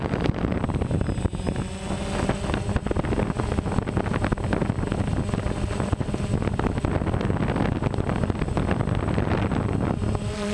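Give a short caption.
Quadcopter drone's electric motors and propellers buzzing in flight.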